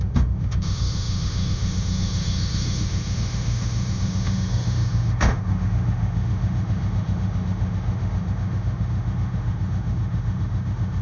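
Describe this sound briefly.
A 1980 Ford Fiesta's warm engine idling steadily at about 1,000 rpm.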